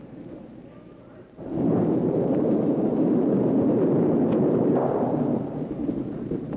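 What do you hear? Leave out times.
A granite curling stone sliding down the ice.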